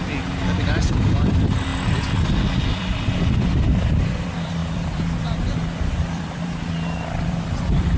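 Legal Eagle ultralight's four-stroke Generac V-twin engine droning steadily in flight at a distance.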